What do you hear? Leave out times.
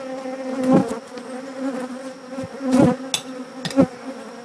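A colony of honeybees, disturbed by the opening of their hive in a wall, buzzing in a steady drone. Sharp knocks and clicks come throughout.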